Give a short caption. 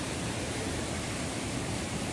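Large waterfall and the white water below it rushing in a steady, loud, even wash of noise.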